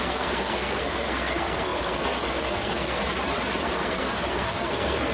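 Steady rush of river water running over stones in a shallow stretch.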